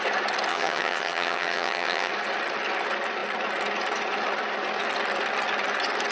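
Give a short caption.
Helicopter hovering overhead.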